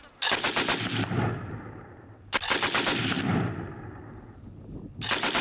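Automatic gunfire: three short bursts of rapid shots, about eight or nine a second, each followed by an echo. One burst comes shortly after the start, one about halfway, and one near the end.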